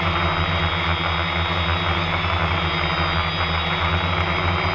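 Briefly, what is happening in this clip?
Electric motors and propellers of an FPV aircraft running steadily in flight, picked up by the onboard camera.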